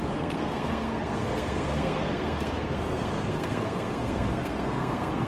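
Steady city street traffic noise, with faint light ticks about once a second.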